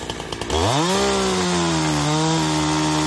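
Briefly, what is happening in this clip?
Farmertec Holzfforma G372XP two-stroke chainsaw running hard while bucking maple logs, its engine note falling and climbing again several times as it goes in and out of the cuts.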